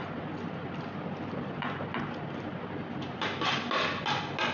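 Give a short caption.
Metal fish scaler scraping and shredding set pandan gelatin (gulaman) in a glass baking dish: a few faint clicks.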